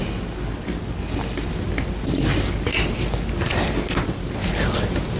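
Small plastic Lego pieces clicking and tapping as they are handled and fitted together: faint handling, then a few sharp clicks in the middle.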